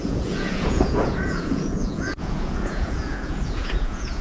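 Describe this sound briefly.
Wild birds calling outdoors: many short chirps and calls scattered throughout, over a low steady rumble.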